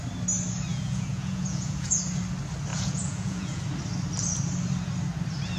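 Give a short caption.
Outdoor ambience.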